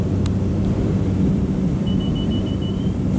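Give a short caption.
Small passenger plane's engines and propellers giving a steady drone inside the cabin on the landing approach.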